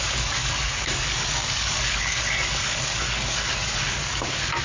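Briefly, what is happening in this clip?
Blended onion, garlic and ginger paste with chopped dried shrimp sizzling steadily in a wok as it is stir-fried with a wooden spoon, the spoon knocking against the pan now and then with sharp clicks.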